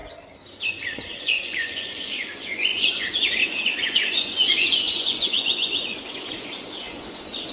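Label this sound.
birds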